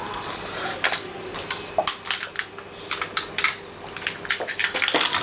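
Thin disposable plastic cups held in the mouth, crinkling and clicking irregularly as water is drunk from them without hands, with a little sipping of water.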